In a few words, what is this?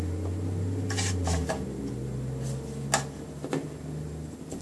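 toy handling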